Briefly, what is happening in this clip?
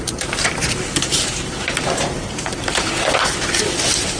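Scissors cutting through a sheet of paper along a fold: a long run of quick, irregular snips.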